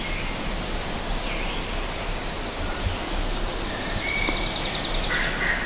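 A wild turkey gobbling at a distance, a rapid rattling call about five seconds in, among fast high trills of songbirds over steady outdoor background noise.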